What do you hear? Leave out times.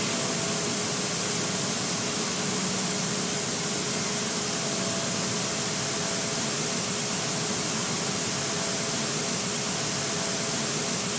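Steady hiss of a robotic car-body paint booth, paint spray and air rushing.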